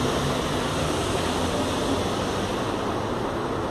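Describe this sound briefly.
CPTM electric commuter train running away down the track, a steady rumble of wheels on rail that slowly fades as it recedes.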